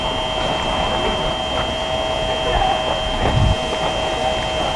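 A few footsteps on a gravel path, with one heavier low step about three and a half seconds in, over a steady high-pitched hum.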